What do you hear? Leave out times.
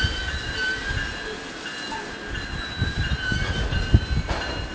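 Slow-rolling freight car wheels squealing steadily in high tones.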